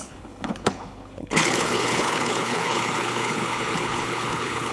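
A few clicks as the food processor's lid and pusher are handled, then about a second and a half in the motor starts and runs steadily, chopping sautéed mushrooms and pecans.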